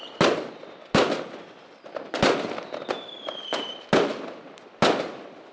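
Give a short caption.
Fireworks display.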